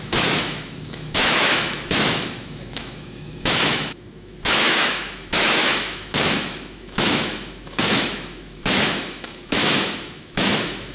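Million-volt Van de Graaff generator discharging into a high-voltage test rig: a string of about a dozen sharp electric cracks, roughly one a second, each dying away in a short echo.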